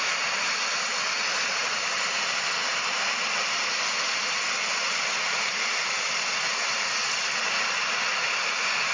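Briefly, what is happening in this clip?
Steady, unchanging turbine hiss and whine from a UH-60JA Black Hawk helicopter running during start-up, with the main rotor still stopped so there is no blade beat.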